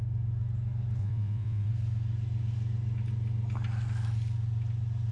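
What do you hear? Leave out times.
Pickup truck engine idling steadily.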